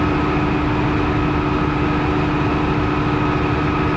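Bell OH-13 Sioux helicopter in flight, heard from inside its cockpit: the piston engine and rotor running steadily, a loud, even drone with a constant hum over a low throb.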